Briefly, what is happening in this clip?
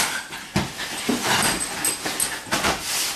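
Irregular thumps and rustling of bedding as a whippet puppy leaps and scrambles on a mattress and a man's hands shove a blanket around.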